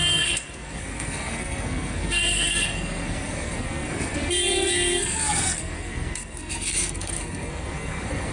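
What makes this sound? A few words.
vehicle horn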